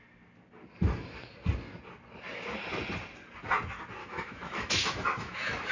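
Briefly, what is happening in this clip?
Bouvier dog panting and scuffling during rough play-fighting with a person.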